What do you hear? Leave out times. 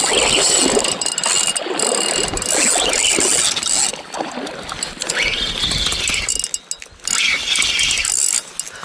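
Shimano Twin Power spinning reel being cranked to bring in a hooked asp, its gears whirring.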